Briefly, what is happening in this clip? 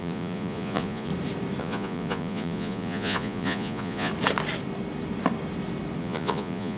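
A knife blade cutting and scraping along the edge of a cardboard phone box.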